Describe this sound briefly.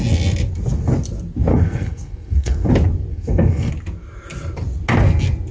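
A handful of sharp knocks and thumps.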